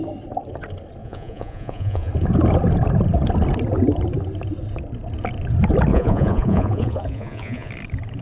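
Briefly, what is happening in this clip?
Scuba diver breathing underwater.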